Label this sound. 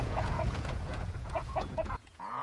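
chicken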